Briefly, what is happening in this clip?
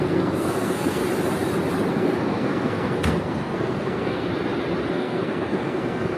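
Cotton comber machines and the surrounding spinning-mill machinery running steadily: a loud, dense mechanical din with a constant hum.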